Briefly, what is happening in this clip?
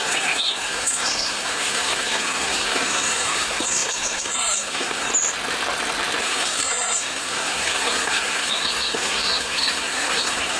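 Orange-headed thrush singing in scattered bursts of short, high chirping notes over the steady hiss of rain.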